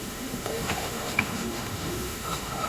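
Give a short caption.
Soy sauce and oyster sauce sizzling with sautéed garlic and onion in a nonstick pan while a spoon stirs them.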